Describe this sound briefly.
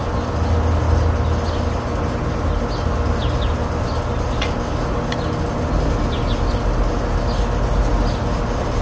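Outdoor ambience.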